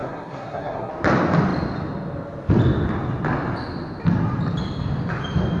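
Badminton doubles rally on a wooden court: players' feet thudding on the floorboards about four times, short shoe squeaks and racket strikes on the shuttlecock, echoing in a large hall.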